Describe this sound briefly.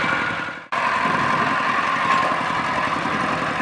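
Two-wheel walking tractor's single-cylinder diesel engine chugging under load as it pulls a loaded trailer through mud and water.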